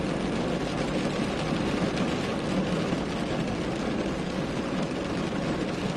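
Rain falling on a car's roof and windows, heard as a steady hiss inside the cabin, with one brief low thump near the start.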